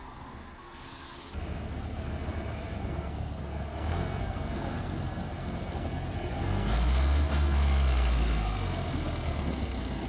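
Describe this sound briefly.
Heavy diesel engines, a farm tractor's and a log-laden truck's, working to pull the truck out of deep mud.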